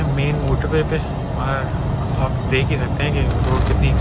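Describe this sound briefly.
Steady low rumble of a double-decker coach cruising on the motorway, heard from inside the cabin, with people's voices talking over it.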